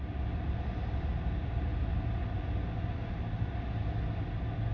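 Steady low rumble of a running engine or motor, with a faint hum above it; it swells slightly over the first second and then holds steady.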